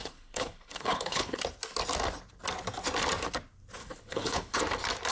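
Hard plastic egg-turner trays of a mini automatic incubator being handled and fitted into place: irregular clicks and clatter of plastic on plastic.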